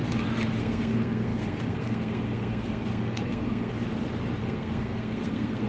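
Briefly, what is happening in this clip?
Steady low machine hum, with a few faint light clicks of handling at the cutting board.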